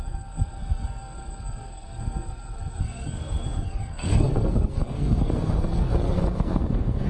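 Quadcopter drone's electric motors and propellers spinning up to a loud steady whirring about three and a half seconds in. Before that there are faint steady high whines and a brief rising-then-falling tone.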